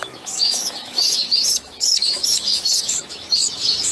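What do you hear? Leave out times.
Budgerigars chirping in a nest box.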